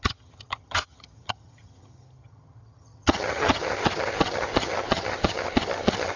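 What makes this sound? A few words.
pistol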